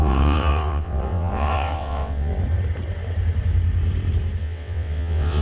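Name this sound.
off-road vehicle engine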